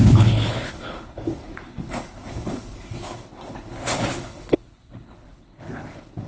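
A door bangs shut with a heavy, echoing thud, the echo dying away over about a second. Scattered small knocks and scuffs follow, one a little louder about four seconds in.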